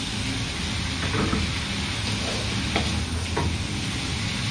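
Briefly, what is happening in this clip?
Hot oil left from frying prawns sizzling steadily in an aluminium wok.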